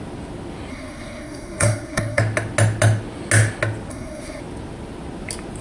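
A quick run of about eight sharp, small metallic clicks and taps, starting about two seconds in and lasting about two seconds. They come from tweezers working the pins out of a disassembled DOM IX Twido lock cylinder.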